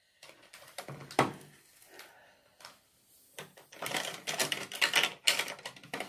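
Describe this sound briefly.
Rapid clicking and rattling of small plastic makeup items being handled close to the microphone, in two spells.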